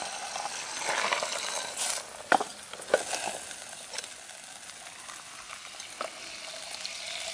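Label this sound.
sizzling food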